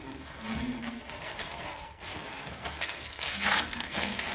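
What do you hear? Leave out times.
Plastic gift wrapping crinkling and rustling as it is pulled open by hand.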